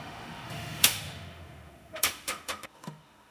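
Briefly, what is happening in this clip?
Sharp clicks and knocks of a door and its latch being worked by hand.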